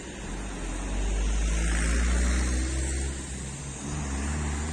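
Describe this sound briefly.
Street traffic.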